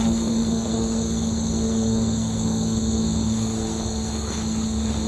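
Steady, unbroken high-pitched insect chorus, with a steady low hum underneath.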